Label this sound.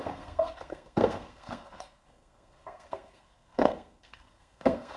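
firewood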